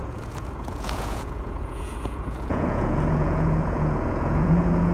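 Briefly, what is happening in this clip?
Diesel engine of a Komatsu D31P crawler bulldozer running steadily while working.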